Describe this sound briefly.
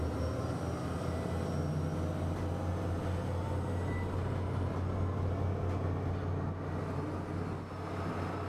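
Gasoline-electric series-hybrid transit bus, an ElDorado National EZ Rider II BRT, heard from inside. Its drive hums steadily with a warbling tone while it stands still.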